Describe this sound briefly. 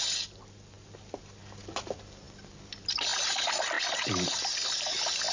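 Cold water running from a sink tap into the basin while a rubber ice bag is filled.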